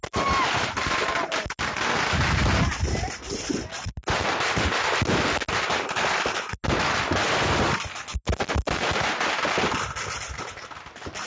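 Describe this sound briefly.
Loud, almost nonstop rapid banging and crackling of many fireworks going off at once, aerial shells bursting among them, with a few short whistles.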